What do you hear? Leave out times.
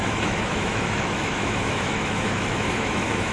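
Steady drone of heavy unloading machinery on a sand barge, with a low hum.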